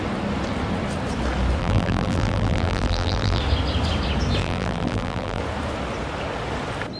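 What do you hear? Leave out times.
Small songbirds singing short, fast trilled phrases, several times, over a steady rushing background noise.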